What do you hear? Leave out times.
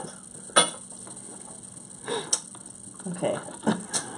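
A handful of sharp clicks and taps, spaced irregularly, with faint low voices murmuring in a small room.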